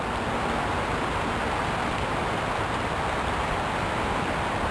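Creek water rushing steadily, the stream running high after heavy rain.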